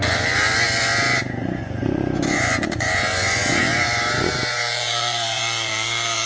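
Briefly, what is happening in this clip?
A pit bike's engine revving hard on a rough dirt track, its pitch climbing and dropping repeatedly with throttle and gear changes.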